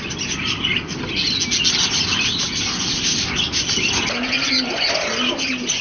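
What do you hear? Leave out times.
A flock of budgerigars chattering with continuous high chirps, with domestic pigeons cooing.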